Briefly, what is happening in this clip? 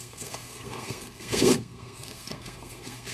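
Comic books being handled and slid about in a cardboard shipping box: a few short rustles and scrapes.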